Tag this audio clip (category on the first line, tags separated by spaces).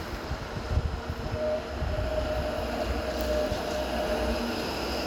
Soundscapes > Urban
city passing tram